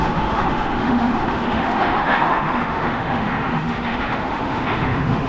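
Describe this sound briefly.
Robinson R44 Clipper II helicopter hovering and flying.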